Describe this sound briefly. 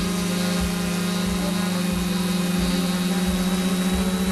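Camera drone's propellers buzzing steadily in a hover: a constant low drone with thin higher whines over it, and irregular low thumps underneath.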